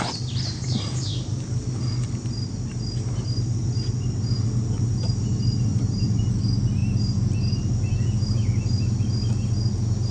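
An insect chirping in an even rhythm, about two short chirps a second, with a few bird chirps near the start and faint bird calls later, over a steady low hum.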